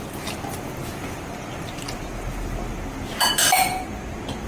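A metal spoon clinks twice against a metal pressure cooker pot about three and a half seconds in. The second clink is the louder and rings briefly.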